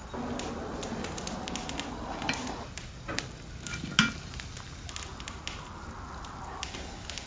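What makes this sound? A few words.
pouring water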